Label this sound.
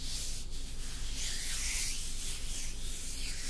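rubbed stone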